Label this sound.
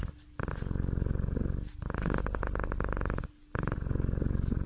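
cat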